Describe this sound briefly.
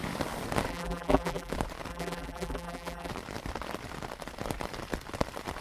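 Rain falling on the canvas of a Polish army poncho tent, heard from inside: a dense, steady patter with many sharper individual drop hits.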